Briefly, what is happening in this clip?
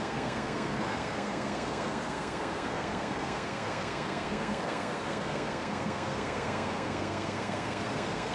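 Steady rushing outdoor noise of sea and distant traffic.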